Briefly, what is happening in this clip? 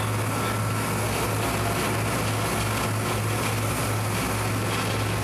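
A ship's engines running with a steady low drone, under a constant even rushing hiss.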